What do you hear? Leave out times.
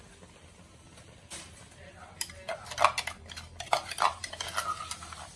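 Metal spoon scraping and knocking against a mortar as pounded curry paste is scraped out into a pot of boiling water.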